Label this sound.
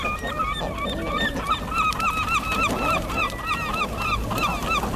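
eider duck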